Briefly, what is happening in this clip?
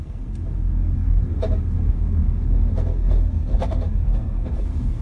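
Road and engine noise heard inside a car driving slowly: a steady low rumble with scattered small clicks and taps.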